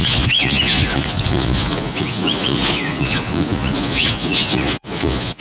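Small birds chirping faintly in short, repeated calls, with soft footsteps on dry grass.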